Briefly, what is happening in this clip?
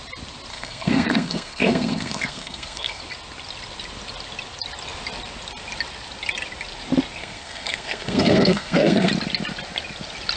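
Underwater sound picked up by a speargun-mounted camera: irregular bursts of water rushing and bubbling, about six of them, between quieter stretches of faint underwater hiss.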